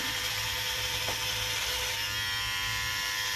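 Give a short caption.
Electric hair trimmer buzzing steadily as it edges a beard line and the hair around the ear.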